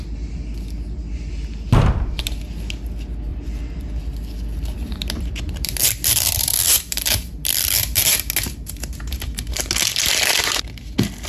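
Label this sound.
plastic wrapper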